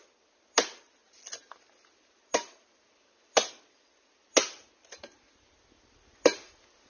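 Machete chopping into a hollow tree trunk: sharp blows about once a second, about seven hard strikes with a few lighter taps between.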